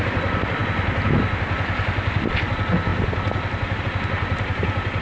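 Motorcycle engine idling steadily, with a couple of light clicks.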